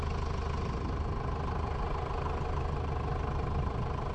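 John Deere 6310 tractor's four-cylinder diesel engine running steadily through its new stainless steel exhaust.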